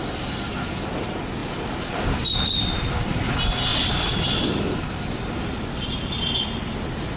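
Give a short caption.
Road and traffic noise heard while driving through city streets: a steady rumble of vehicles, with a few short high-pitched tones and a couple of brief louder knocks.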